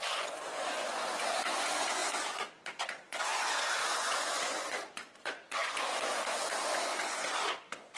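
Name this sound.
trowel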